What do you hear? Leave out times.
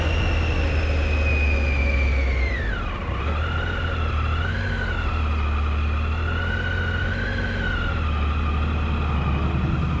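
Triumph Tiger motorcycle engine on the move.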